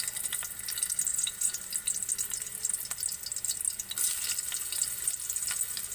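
Ginger pieces sizzling in hot oil in a steel wok, a steady hiss with many small crackles: the first stage of sautéing, browning the ginger before the tomatoes go in.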